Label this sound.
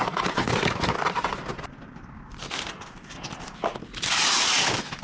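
plastic packaging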